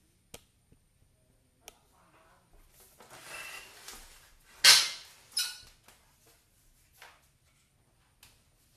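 Knocks and scrapes from an opened CRT television set being handled and moved about on a tile floor, with one sharp knock about four and a half seconds in, the loudest, and a smaller one just after.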